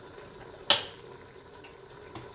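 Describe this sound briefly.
Metal utensils clinking and scraping against a cooking pot and dishes at irregular intervals.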